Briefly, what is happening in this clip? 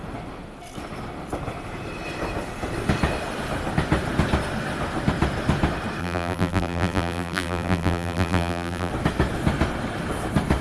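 Train passing through a railway level crossing.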